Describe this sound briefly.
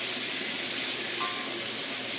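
Pork sizzling in a hot cast iron wok, a steady hiss of frying.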